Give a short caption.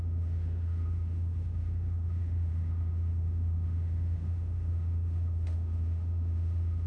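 Motor yacht's engines running steadily underway: a constant low drone with a faint steady whine above it.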